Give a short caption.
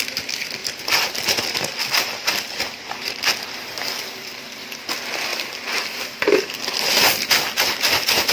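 A clear plastic bag packed with small yellow plastic pellets being squeezed and pressed by hand: the bag crinkles and the pellets click and rattle against each other in bursts of rapid clicks.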